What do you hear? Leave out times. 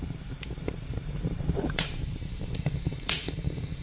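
Scattered sharp pops and crackles over a low steady rumble.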